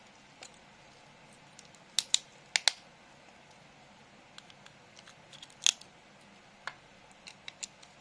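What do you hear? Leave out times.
Combination pliers breaking components off a laptop charger's circuit board: irregular sharp cracks and clicks, some in quick pairs, as parts and their glue snap loose.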